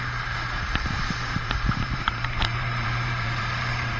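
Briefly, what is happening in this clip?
Panga's outboard motor running steadily at speed, a low hum under the rush of water and wind, with a few sharp knocks.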